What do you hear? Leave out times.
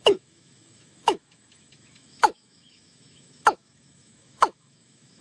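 Watercock (Gallicrex cinerea) calling: a series of short, loud notes, each dropping steeply in pitch.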